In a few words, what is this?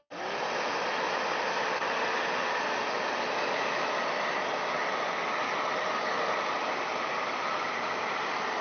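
hair dryer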